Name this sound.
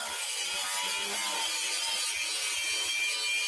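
angle grinder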